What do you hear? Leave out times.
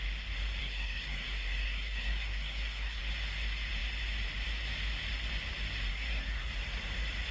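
Steady road noise of a car driving along: a constant low rumble with a hiss of tyres and wind.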